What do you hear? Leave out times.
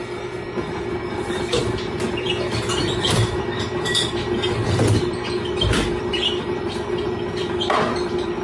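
Tribest Green Star Elite twin-gear juicer running with a steady motor hum while it crushes carrot, with short squeaks and scattered cracks and knocks.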